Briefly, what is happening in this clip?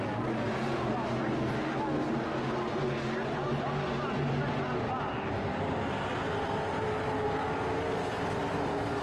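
A field of dirt-track modified race cars running at speed, their V8 engines at high revs with several cars' engine notes overlapping continuously as they circle the track.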